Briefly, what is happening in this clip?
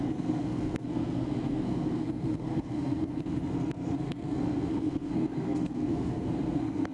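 Steady cabin noise inside an airliner in flight: engine and airflow noise heard through the cabin as a loud, even hum that does not change.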